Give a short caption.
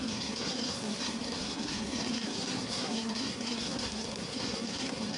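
Super Stripper 170 cable stripping machine running, with a steady hum and a constant clatter of stripped cable pieces and metal curls hitting the steel plate and bin.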